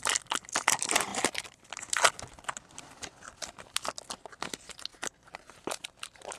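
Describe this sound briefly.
A trading-card pack's foil wrapper being torn open and crinkled by hand.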